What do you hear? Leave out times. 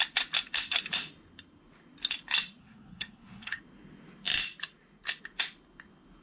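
Alfa Romeo 33 handbrake lever being worked by hand, its ratchet and pawl clicking.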